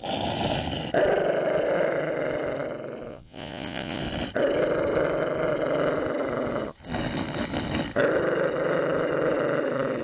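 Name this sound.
dog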